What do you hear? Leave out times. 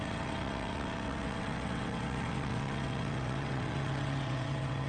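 Troy-Bilt TB516EC lawn edger's small four-stroke engine running steadily at high throttle.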